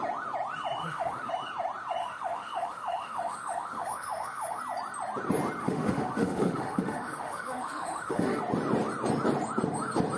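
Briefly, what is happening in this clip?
Police vehicle siren on a fast yelp.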